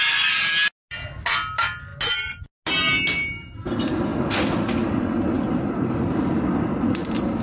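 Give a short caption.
Handheld angle grinder cutting into a steel tractor plough disc.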